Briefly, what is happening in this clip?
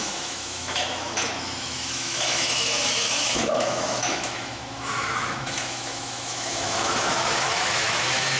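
Fadal VMC 4020A CNC machining center's spindle running with a steady whine at 10,000 RPM.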